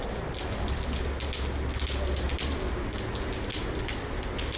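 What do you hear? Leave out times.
Steady rain falling, with many sharp ticks of drops striking nearby surfaces.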